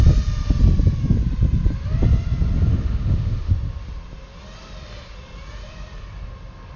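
FPV racing drone's motors and propellers whining, the pitch rising and falling with throttle changes. A heavy low gusty rumble rides on top for about four seconds, then the whole sound drops to a fainter level.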